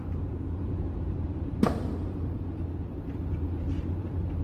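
Steady low mechanical hum in a shop, with a single sharp knock about two seconds in.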